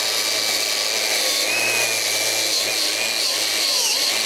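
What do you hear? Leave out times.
Cordless angle grinder fitted with a wire brush, running against a rusty exhaust muffler and pipe and scrubbing the rust off. Its high whine wavers continuously as the brush is pressed and eased off the metal.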